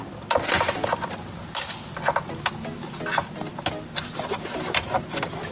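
A dozen or so irregular sharp clicks and taps of a plastic trim pry tool working at the plastic retaining clips of a BMW E90 center dash air vent to free them.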